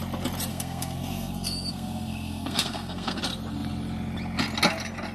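Tata Hitachi ZX33U mini excavator's diesel engine running steadily while digging, with a few sharp knocks: one about two and a half seconds in and two close together near the end.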